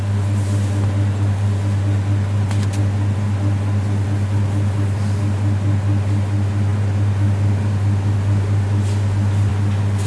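Steady low electrical hum, one deep tone with a ladder of overtones above it, running unchanged, with a few faint ticks.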